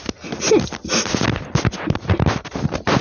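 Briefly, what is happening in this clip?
Handling noise from a phone held against clothing: irregular rustling and scraping of fabric with short knocks.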